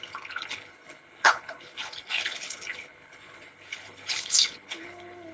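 Water dripping and splashing back into a steel bowl as handfuls of soaked mushrooms are squeezed out by hand, with sharper splashes about one and four seconds in.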